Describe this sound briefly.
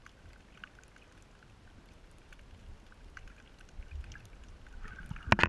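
Muffled underwater sound picked up through a camera's waterproof housing.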